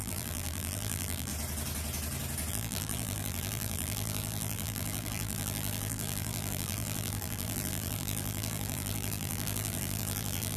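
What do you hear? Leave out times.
Harley-Davidson Sportster 48's air-cooled 1200 V-twin idling steadily through Vance & Hines Shortshots pipes, on its first run after new exhaust studs were fitted.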